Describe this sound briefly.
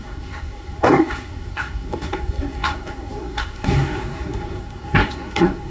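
Handling plastic slide mounts and film strips on a table: a series of sharp, irregular clicks and snaps as film frames are fitted into slide frames and pressed shut.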